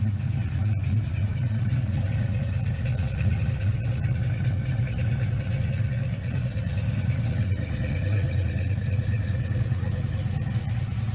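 1989 Mustang LX's 5.0 L (302 cu in) small-block Ford V8 idling steadily, running pretty good on its freshly redone wiring.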